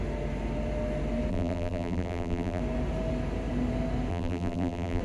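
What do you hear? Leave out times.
Interior of a ScotRail Class 334 electric multiple unit under way: a steady rumble of wheels on the track, with an electric motor whine that climbs slowly in pitch as the train picks up speed.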